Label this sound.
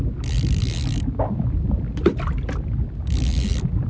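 fishing reel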